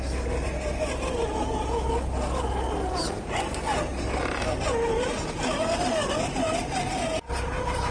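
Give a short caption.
Electric drive motor and gearbox of a 1/10 scale RC rock crawler (RGT EX86110 chassis) whining as it crawls over rock.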